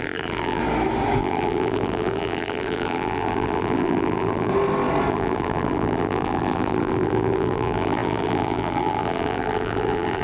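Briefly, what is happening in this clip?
Late model stock cars racing on an oval, their V8 engines climbing in pitch again and again as the cars accelerate off the turns.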